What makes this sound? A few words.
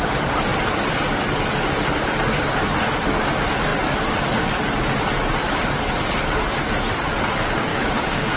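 rain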